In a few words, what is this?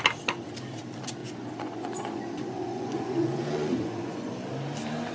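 wood knock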